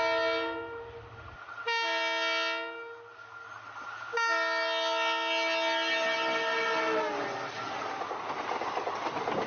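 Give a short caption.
A WDP4D diesel locomotive sounds its multi-tone horn in a series of long and short blasts as it approaches.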